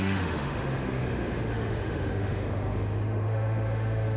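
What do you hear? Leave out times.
A 440 snowmobile's two-stroke engine accelerates.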